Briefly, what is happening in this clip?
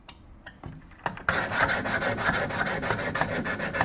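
Wicked Edge guided sharpener's paddle-mounted stones scrubbed back and forth along a clamped paring knife's edge, a steady rasping, to raise a burr.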